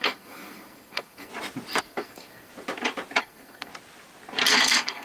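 Small lotto barrels slowly poured from a plastic bowl into a stainless steel pot: scattered light clicks and rattles as single pieces slip and drop, then a louder clattering rush about four and a half seconds in as a batch slides out together.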